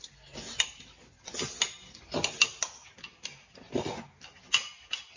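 Close-up eating sounds: noodles being slurped and chewed, mixed with irregular clicks of a spoon against a glass bowl.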